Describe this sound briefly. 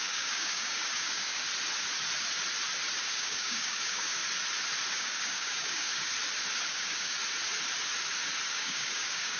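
Waterfall pouring and white water rushing over rocks, a steady hiss-like rush.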